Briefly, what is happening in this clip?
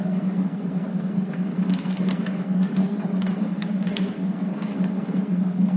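Steady low mechanical hum.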